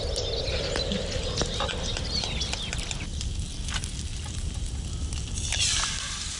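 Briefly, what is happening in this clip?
An egg frying in a small camping frying pan on a gas canister stove: sizzling that swells and fades, with sharp clicks and scrapes of a utensil against the pan.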